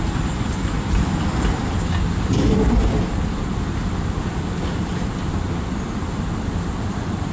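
Steady mechanical rumble of a moving walkway, with a thin high whine over it and faint clicks. A louder low thump comes about two and a half seconds in.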